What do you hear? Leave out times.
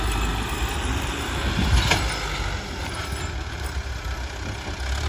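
Cat 434E backhoe loader's diesel engine running under load, rising and falling as the front bucket pushes and levels soil, with occasional sharp knocks from the bucket and loader.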